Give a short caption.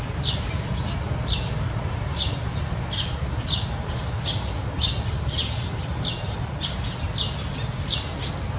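Insects calling steadily.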